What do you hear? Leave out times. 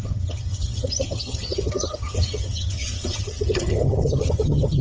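Chickens clucking on and off, with a few low thumps and rumbles.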